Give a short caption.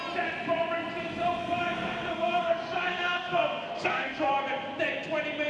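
A man's race-commentary voice talking continuously, his words not made out.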